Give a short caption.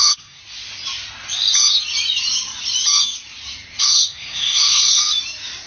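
A flock of lorikeets calling, a busy run of short, shrill screeches one after another with brief gaps.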